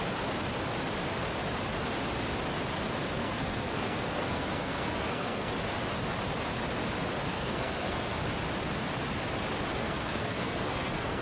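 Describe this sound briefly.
Victoria Falls on the Zambezi: a huge curtain of water plunging into the gorge, a loud, steady, unbroken rush of falling water.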